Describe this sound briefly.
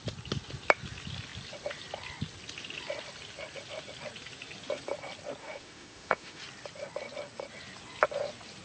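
A stone roller rubbed back and forth over a flat grinding stone by hand, crushing an ingredient with a gritty scraping, and a few sharp stone-on-stone knocks.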